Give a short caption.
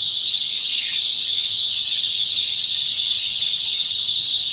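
Steady, high-pitched chorus of rainforest insects, an unbroken droning hiss.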